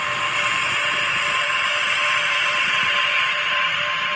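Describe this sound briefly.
N-scale model DB class 194 electric locomotive running slowly with a goods wagon: the steady whir of its small motor and gearing, with wheels rolling on the rails and a constant hum.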